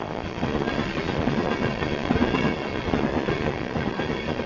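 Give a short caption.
Freight train of hopper cars rolling past close by: a steady rumble and rattle of steel wheels on rail, with clacks as the wheels cross rail joints.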